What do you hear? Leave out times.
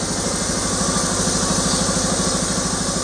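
Suzuki DR650 single-cylinder four-stroke engine running at low speed as the motorcycle rolls up, growing louder as it comes close.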